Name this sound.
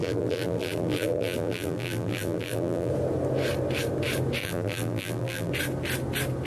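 safety razor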